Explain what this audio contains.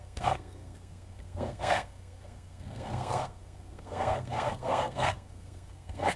Pen on paper, clicking pen and tumbling it around